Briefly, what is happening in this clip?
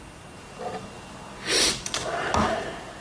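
Tools and steel pieces being handled on a steel workbench.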